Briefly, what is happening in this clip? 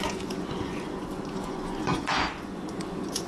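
Kitchen knife cutting a crappie throat on a bamboo cutting board: light clicks.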